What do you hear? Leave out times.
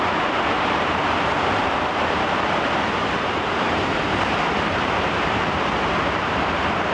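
English Electric Lightning's twin Rolls-Royce Avon turbojets running on the ground with the aircraft standing still.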